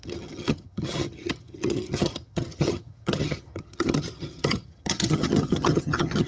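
Cardboard shipping case being torn open by hand along its tear strip: irregular ripping and scraping of corrugated cardboard, then the flaps pulled back, busier and louder in the second half.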